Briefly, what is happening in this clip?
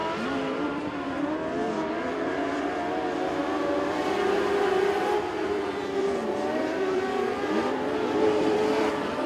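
A pack of Mod Lite dirt-track race cars running laps together, several engine notes overlapping and steady in loudness. Their pitches keep dipping and climbing again as the cars go through the turns.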